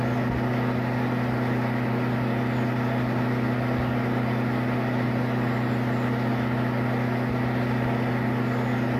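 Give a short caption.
A steady low hum with a faint hiss, holding level without change.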